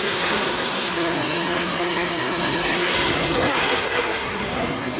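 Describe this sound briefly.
Anyang C92K-31.5KJ CNC hydraulic die forging hammer striking hot steel automobile forgings.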